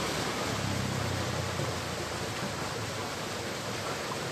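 Steady rushing of flowing stream water, with a brief low hum about a second in.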